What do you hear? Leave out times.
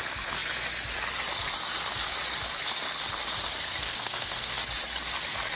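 Chicken pieces deep-frying in a pot of hot oil: a steady sizzle of bubbling oil that keeps an even level throughout.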